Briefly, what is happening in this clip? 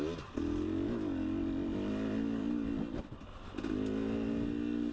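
2021 Husqvarna TE250i's single-cylinder two-stroke engine being ridden on trail, the revs rising and falling over and over as the throttle is opened and closed, with scattered clattering knocks from the bike.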